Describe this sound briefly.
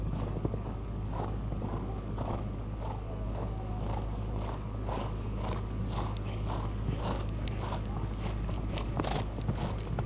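A horse cantering on a sand arena, its hoofbeats coming as a steady run of short strokes, over a steady low hum.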